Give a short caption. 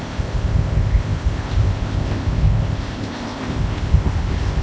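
Sea surf washing against a rocky shore, with gusts of wind buffeting the microphone in an uneven low rumble.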